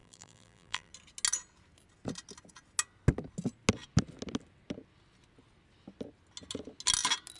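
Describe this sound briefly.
Metal clinks and knocks as a long threaded bolt and metal spacers are worked by hand through a motorcycle crash bar and its frame mounting bracket.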